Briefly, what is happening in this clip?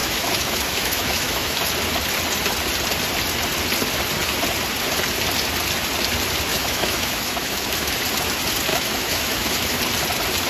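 Steady rain falling: an even hiss with the close patter of individual drops, unchanging throughout.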